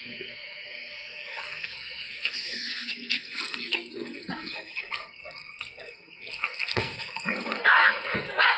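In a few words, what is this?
dog splashing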